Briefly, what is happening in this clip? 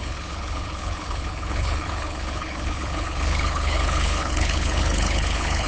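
Massey Ferguson 9000 tractor's three-cylinder diesel engine running steadily while its hydraulics tip the loaded trolley.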